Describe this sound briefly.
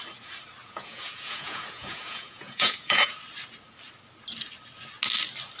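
Handling noise close to a phone's microphone: rustling from a nylon puffer jacket and a few sharp clicks and knocks.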